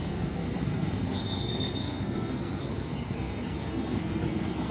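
Concrete mixer truck on a road: loud, steady rumble of its heavy diesel engine and tyres, with a faint high squeal about two seconds in.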